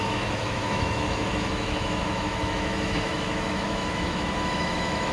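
Truck-mounted crane's diesel engine running steadily while the crane hoists a boulder, with a steady whine over the engine.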